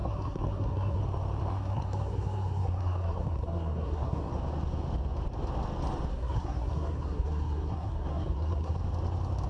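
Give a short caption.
GMC Suburban towing a loaded trailer along a dirt road: a steady low engine drone with road noise.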